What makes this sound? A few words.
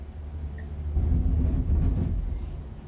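vehicle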